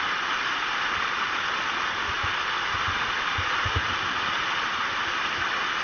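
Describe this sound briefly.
Steady rushing of river water running through a small riffle.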